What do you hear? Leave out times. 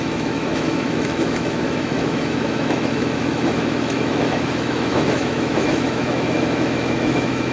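Diesel railcar running steadily at speed, heard from inside the passenger cabin: an even rumble of engine and wheels on the rails, with a few faint clicks.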